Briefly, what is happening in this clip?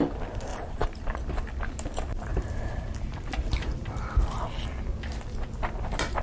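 Close-miked ASMR eating sounds: chewing and wet mouth sounds of people eating rice and curry by hand, with many small sharp clicks throughout.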